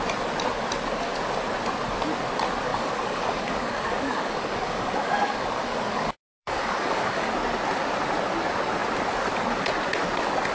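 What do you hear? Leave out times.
A rocky forest stream running steadily.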